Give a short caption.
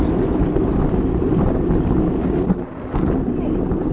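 Wind buffeting an action camera's microphone on a mountain bike rolling fast downhill, mixed with the rumble of the wide tyres on a dirt forest trail.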